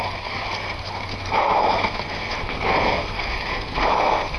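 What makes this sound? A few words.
breathing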